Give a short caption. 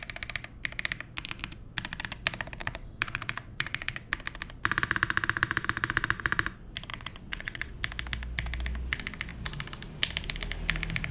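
Typing on a Mode Sonnet mechanical keyboard with lubed Prevail Epsilon switches on an aluminium plate and GMK keycaps.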